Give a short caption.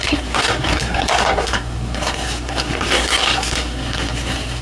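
A folded paper letter rustling and crinkling as it is handled and unfolded, in short irregular crackles over a faint steady low hum.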